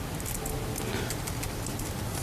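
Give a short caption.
Typing on a computer keyboard: quick key clicks in short runs with brief pauses between them.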